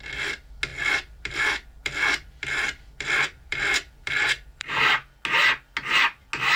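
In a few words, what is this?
file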